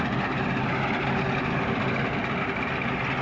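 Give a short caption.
Massey Ferguson 1035 DI tractor's three-cylinder diesel engine running steadily under load while it drives a front-mounted reaper cutting wheat, a constant hum at an even pitch.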